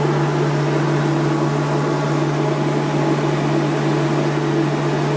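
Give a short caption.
Knelson-type gold centrifugal concentrator running, its drive and spinning bowl giving a steady low hum under an even rushing noise.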